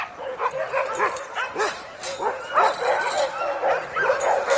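A yard of sled dogs barking and yipping together, many short calls overlapping without a break.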